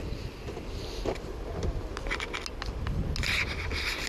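Wind buffeting the microphone as a low rumble, with a run of sharp clicks and rattles from about two seconds in to three and a half seconds.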